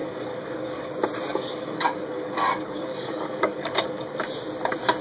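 Irregular light clicks and fabric rustles from hands arranging folded layers of fabric under the presser foot of a sewing machine that is not yet stitching, over a faint steady hum.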